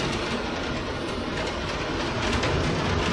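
Steady rain, an even hiss with a low rumble beneath it and no distinct events.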